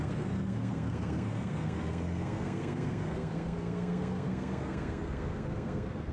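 Car engine running steadily at low speed in traffic, a continuous low engine note that wavers slightly in pitch, over road and tyre noise.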